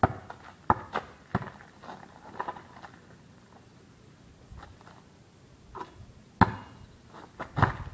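Footsteps on pavement walking away, fading. Near the end there is a loud sharp knock, then a cluster of thuds as a basketball strikes the backboard and rim of a portable hoop.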